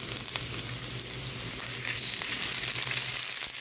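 Sliced onions frying in hot oil in a frying pan: a steady sizzle with scattered small crackles.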